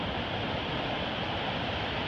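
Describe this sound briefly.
Ocean surf: small waves breaking offshore and washing up a flat sandy beach, heard as a steady rush with no single crash standing out.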